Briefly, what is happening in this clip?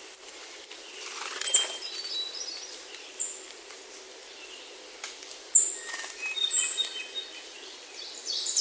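Several woodland birds singing, hermit thrush among them.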